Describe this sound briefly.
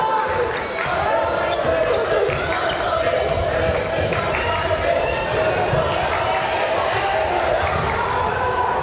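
Basketball bouncing on a hardwood gym floor during play, under continuous shouting and calling from players and the bench, echoing in a large gymnasium.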